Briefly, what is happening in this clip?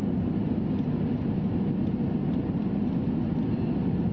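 Steady low roar of cabin noise inside an Airbus A320 on approach: engine and airflow noise heard from a window seat over the wing.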